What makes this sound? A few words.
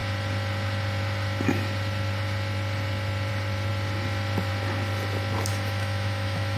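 hum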